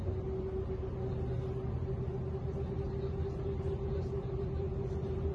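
Mercedes-Benz O405N2 city bus heard from inside the cabin while driving: a deep, steady engine drone with a steady whine held at one pitch.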